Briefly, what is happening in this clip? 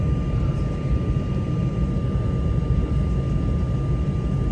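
Steady cabin noise of an Embraer 190 taxiing, heard from a seat over the wing. Its General Electric CF34 turbofans run at low thrust as a low rumble with a steady high whine over it.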